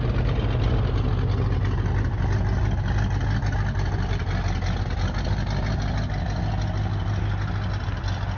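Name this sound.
car engine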